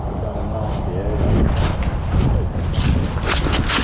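Footsteps crunching through dry fallen leaves and twigs, a step every half second or so in the second half, over a steady low rumble.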